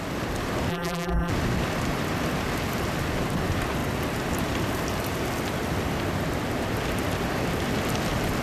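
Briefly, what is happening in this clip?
Steady rain falling on wet ground and standing water.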